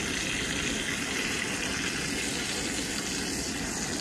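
Ribeye steak sizzling steadily in hot butter in a tilted pan while it is basted with a wooden spoon.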